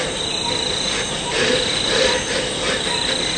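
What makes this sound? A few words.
insects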